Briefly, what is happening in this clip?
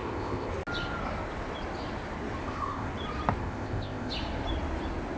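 Small birds chirping now and then over a steady low background rumble.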